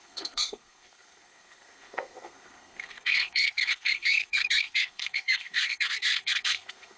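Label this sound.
case trimmer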